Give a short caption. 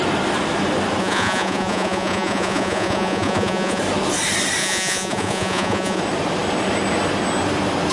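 Industrial robot trimming a plastic car dashboard: steady, loud machine noise from the cutting tool.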